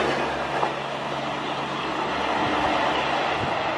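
LHB passenger coaches passing at speed close by, with continuous wheel-and-rail rush and some clickety-clack. A low steady hum from the end power car's diesel generator runs under it.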